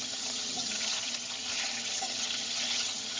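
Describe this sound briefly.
Tofu cubes and diced red chilli sizzling in hot olive oil in a steel pan, stirred and scraped with a silicone spatula.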